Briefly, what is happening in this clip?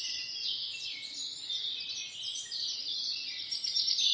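Birdsong.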